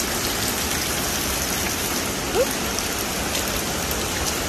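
Steady hiss of falling water, an even rushing with no breaks, from the rainforest waterfall area and the rain-soaked path. A short rising tone cuts through about halfway in.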